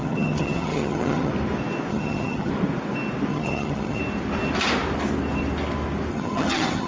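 Gas station forecourt sounds: a steady low hum, short high beeps coming on and off, and two sharp clicks about four and a half and six and a half seconds in.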